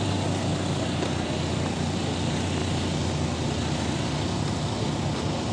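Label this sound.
engine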